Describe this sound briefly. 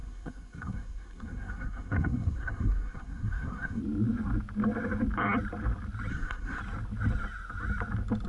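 Small waves lapping and knocking irregularly against a plastic kayak hull and its outrigger float, over a low uneven rumble.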